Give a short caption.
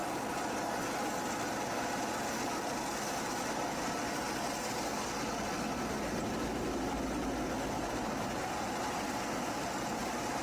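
Small paddy tractor's engine running steadily under load as it drives a rotary water-channel cutting head through flooded rice-field mud.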